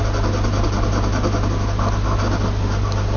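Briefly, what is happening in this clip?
Coloured pencil scratching on paper as shading strokes are laid down, over a steady low hum.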